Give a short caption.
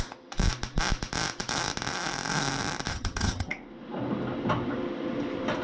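MIG welding on a rusty steel tractor fuel tank.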